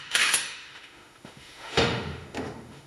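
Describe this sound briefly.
Cordless impact wrench run in several short bursts.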